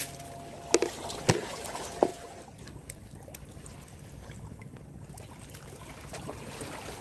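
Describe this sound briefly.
Seawater washing among the concrete breakwater blocks.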